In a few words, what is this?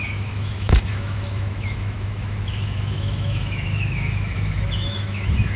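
animal call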